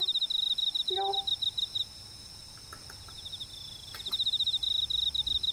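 A cat gives two short meows, one right at the start and another about a second in. Under them an insect trills: a fast, even, high-pitched pulsing that stops about two seconds in and starts again about two seconds later.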